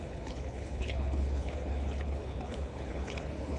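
Wind rumbling on the microphone of a camera carried on foot, with light, irregular footsteps on cobblestones and faint voices of passers-by.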